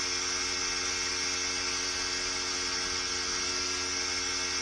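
Steady electrical hum with hiss: several fixed tones held without change.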